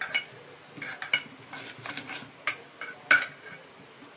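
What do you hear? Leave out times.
Kitchen utensils and dishes clinking and clattering in irregular sharp knocks, a few of them loud.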